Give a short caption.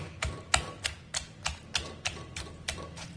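Wooden pestle pounding in a wooden mortar, crushing pea eggplants, garlic and tomatoes.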